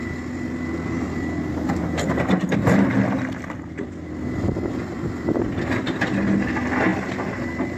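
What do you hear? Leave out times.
Hyundai hydraulic excavator's diesel engine running steadily under load, with a thin high whine, while its steel bucket digs through broken rock with irregular knocks, scrapes and clatter of stones.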